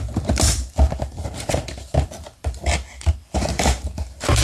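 Cardboard action-figure box being handled and turned in the hands: irregular rustling and scraping of the packaging, with a few louder scuffs, the strongest near the end.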